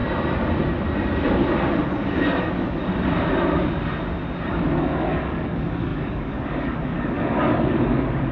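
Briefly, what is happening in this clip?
Four jet engines of a China Airlines Boeing 747-400 freighter at climb power as it climbs away after takeoff.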